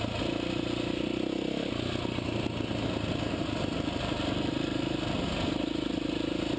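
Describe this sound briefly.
Off-road dirt bike engine running under way, heard close from the bike itself. The engine note is steady and loud, stepping up and down several times as the throttle changes.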